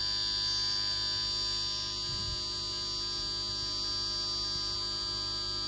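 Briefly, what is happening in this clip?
Steady electrical hum with a constant high-pitched whine above it.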